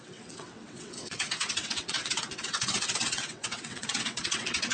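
Spatula spreading a wet spinach-and-herb batter over a parchment-lined baking tray: quick scraping and scratching strokes, starting about a second in.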